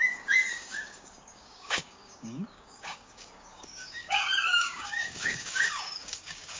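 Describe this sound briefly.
Small dogs whining and yipping in play.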